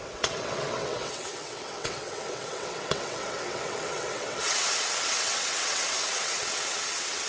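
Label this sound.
cutting torch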